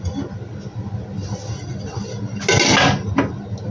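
A metal gearbox lid set down onto a lathe's headstock casting: one short metallic clatter about two-thirds of the way in, followed by a small click.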